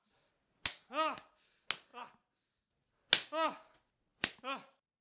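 A spatula smacking bare skin, about six sharp slaps roughly a second apart, most followed at once by a short cry that rises and falls in pitch.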